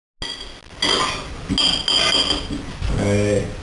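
Forks clinking and scraping on ceramic plates while eating, with two sharp ringing clinks about a second and a half and two seconds in. The sound cuts in suddenly after a moment of silence.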